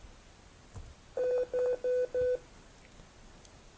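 Linux `beep` command sounding the PC speaker: four short, identical 500 Hz beeps in quick even succession over about a second. The pcspkr driver is now loaded and the beep works.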